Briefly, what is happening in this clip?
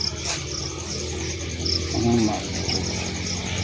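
An insect chirping steadily in short, evenly repeating pulses.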